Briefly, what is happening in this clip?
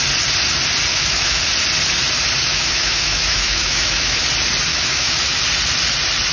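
Chicken wings deep-frying in hot oil in a Dutch oven.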